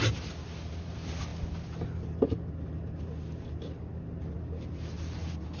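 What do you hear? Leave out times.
Wood lathe running while a turning tool cuts into the foot of a spinning juniper vase. The cutting comes in stretches with brief breaks: a shorter stretch early on.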